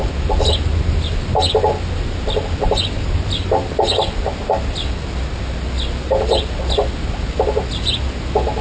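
Sparrows pecking at a piece of baguette wedged in a tent guy line, the pecks carried through the line into the tent pole so they sound unnaturally loud: quick runs of several taps at a time, repeated every second or so, with short chirps scattered throughout.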